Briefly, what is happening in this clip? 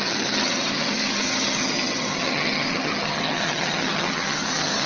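Several small single-cylinder racing go-kart engines running hard together on a dirt oval, a steady overlapping drone of engines as the karts circle.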